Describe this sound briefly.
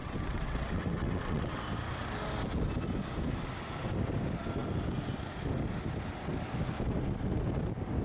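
Steady road and engine noise from a car driving in busy city traffic.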